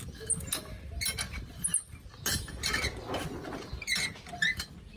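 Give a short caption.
Steel combination spanner turning a bolt: irregular metallic clicks and clinks.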